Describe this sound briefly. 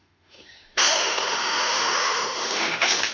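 Yellow 350 twisting balloon being inflated.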